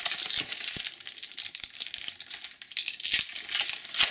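Foil trading-card booster pack crinkling and tearing as it is opened by hand: a continuous run of sharp crackles and rustles.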